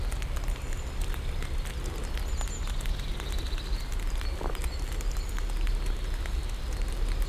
Morasko nature reserve, meadow with a fallen tree - wide ambience
(bianaural) recorded on a wide meadow. lots of place for sound to breathe and reverberate off the trees. construction sounds and barking coming from a nearby village.